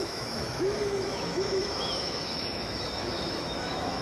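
Nature soundscape of owl hoots over a steady chorus of crickets: three smooth hoots in the first two seconds, then the cricket chorus goes on alone over a general background hubbub.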